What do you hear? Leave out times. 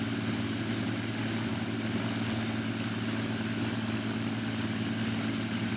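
Avro Lancaster's four Rolls-Royce Merlin V12 engines running together on the ground during an engine run, propellers turning.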